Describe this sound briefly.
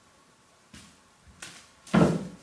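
A cat's paws thumping on a wooden floor as it pounces and lands chasing a wand toy: a string of short thuds.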